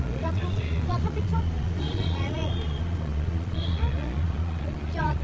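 Steady low outdoor rumble like distant traffic, with scattered short voice-like glides over it, faint distant voices or calls.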